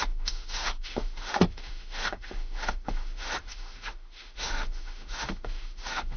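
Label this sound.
hand plane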